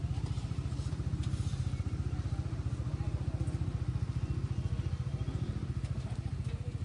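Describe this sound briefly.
Busy street food market ambience: crowd voices over a steady low rumble, with food sizzling and frying at the stalls and scattered clicks and clatter.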